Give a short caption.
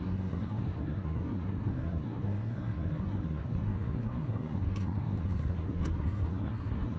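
Steady low rumble of engine and road noise inside a car's cabin.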